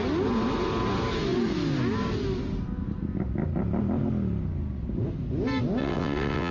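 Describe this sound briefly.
Several sport motorcycle engines revving and pulling away together, each one's pitch climbing and dropping through the gears so that the tones overlap and cross one another.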